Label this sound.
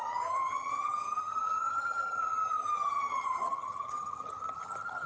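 siren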